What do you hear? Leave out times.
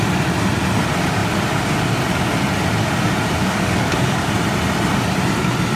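Hot oil sizzling in a small pot as battered banana pieces deep-fry, over a steady mechanical hum.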